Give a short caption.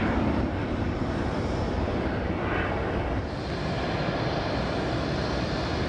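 Large jet airliner climbing out at takeoff power just after lift-off: loud, steady jet engine noise.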